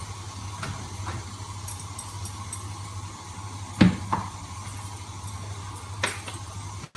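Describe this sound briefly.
Scattered soft knocks and taps of chapati making, a wooden rolling pin on a wooden board and dough being handled, over a steady hiss.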